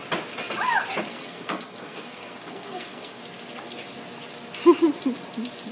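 Water running down a pool slide from a garden hose, a faint steady trickling hiss, with a few brief voice sounds about half a second in and again around four and a half seconds in.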